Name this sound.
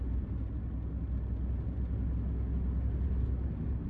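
truck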